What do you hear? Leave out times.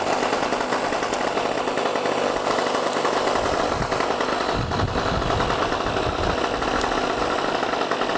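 Swiss Kraft SK1800 suitcase generator's engine running steadily, giving no voltage at its socket.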